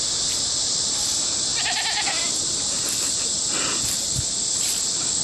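Goat bleating after its departing keeper: one loud, wavering bleat about one and a half seconds in, then a fainter, shorter call about two seconds later, over a steady high hiss.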